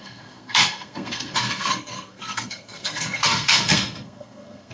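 Kitchenware being moved about in a cupboard: a series of short knocks, clinks and rattles that stops about four seconds in.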